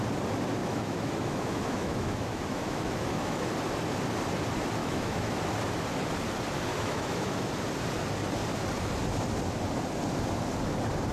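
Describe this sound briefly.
Ocean surf breaking and washing in over sand and rocks, a loud, steady rush of water with no let-up.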